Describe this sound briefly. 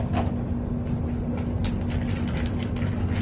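A steady low mechanical hum with light scattered clicks and rustles over it.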